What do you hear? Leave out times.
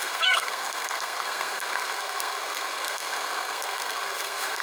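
The plastic top case of a white MacBook being pried up by hand.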